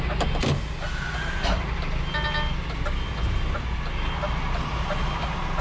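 Truck engine running with a steady low rumble. There is a sharp knock about half a second in and a short beep near the middle.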